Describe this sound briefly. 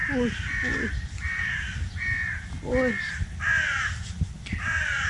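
A crow cawing over and over, about eight short, harsh calls in a row, each falling slightly in pitch, with a steady low rumble underneath.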